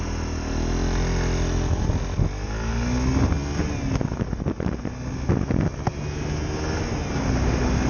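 Motorcycle engine running under the rider as the bike gets under way, its pitch climbing about two and a half seconds in and shifting again later as the revs change. A few sharp knocks come through in the middle.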